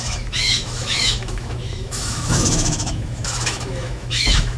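Eastern screech owl nestlings giving raspy, hissing calls, a series of short hisses about a second apart.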